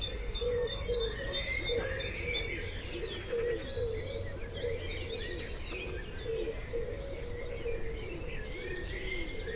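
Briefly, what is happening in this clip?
Birdsong ambience: several birds chirping.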